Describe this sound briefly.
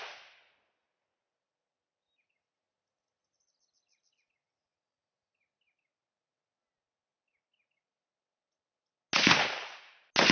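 Six .223 Remington rifle shots from an Enfield Arms Genesis One rifle, fired as two three-shot groups.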